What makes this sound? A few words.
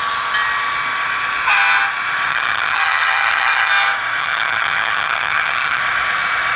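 train horn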